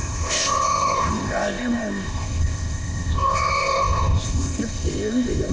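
Peacock calling twice, two drawn-out cries about three seconds apart, each rising slightly then falling, with fainter low calls between them.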